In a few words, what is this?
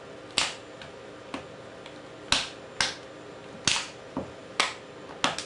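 plastic cracking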